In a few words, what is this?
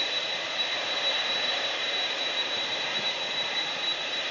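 jet engine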